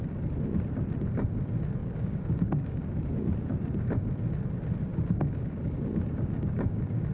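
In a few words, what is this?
rumble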